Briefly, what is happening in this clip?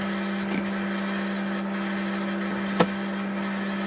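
A spatula scraping sticky scone dough and tapping against a glass mixing bowl and a metal baking tray, in scattered light clicks and knocks, over a steady electric hum.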